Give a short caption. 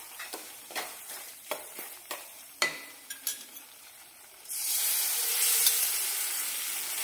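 Wooden spatula stirring and scraping roasted gram flour and ghee in a stainless-steel pan.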